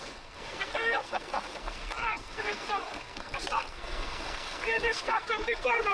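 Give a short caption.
A man yelling wordlessly, in high-pitched bursts, while splashing about in shallow water and whipping it with a long pole; water splashes throughout.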